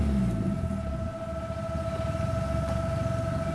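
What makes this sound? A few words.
drift car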